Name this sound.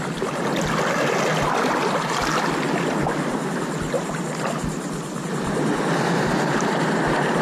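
water lapping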